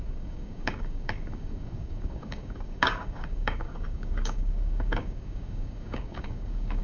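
Plastic parts of a toy construction truck clicking and clacking as small hands pull and handle them: scattered light clicks, about ten, the loudest a little past two and a half seconds in.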